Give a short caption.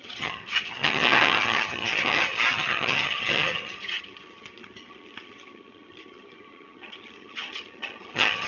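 Welded steel-bar cage dragged and shifted on a tiled floor.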